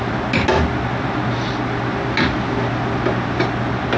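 Small handling noises at a kitchen counter: two sharp clicks about two seconds apart and a few faint ticks, over a steady low hum.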